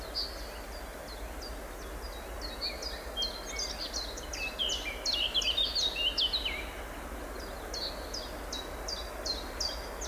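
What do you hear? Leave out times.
Small birds chirping and singing in many quick short calls.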